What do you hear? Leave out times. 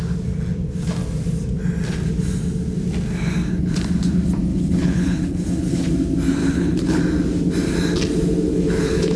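A low, steady rumbling drone that slowly swells, with short breaths or gasps and scattered faint clicks over it.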